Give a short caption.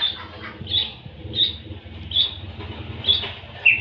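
Ducklings peeping.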